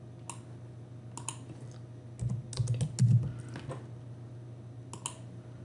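Scattered keystrokes on a computer keyboard: single taps with a short burst of clicks and a soft low thump in the middle, over a faint steady hum.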